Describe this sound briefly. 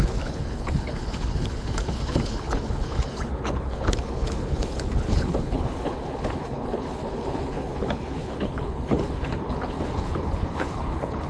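Steady wind buffeting the camera's microphone on a fishing kayak: a low rumble with a rushing hiss.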